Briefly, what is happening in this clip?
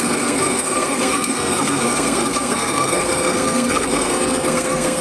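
DoAll vertical bandsaw running steadily: an even mechanical hum with a faint steady whine.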